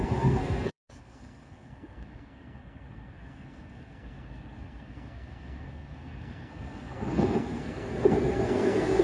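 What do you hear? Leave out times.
A train running on the rails, with a loud rumble and repeated wheel clatter over the track.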